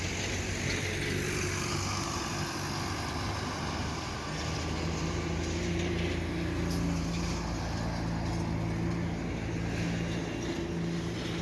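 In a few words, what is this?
road traffic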